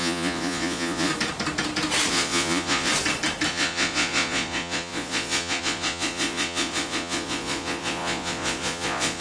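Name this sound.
woodpecker toy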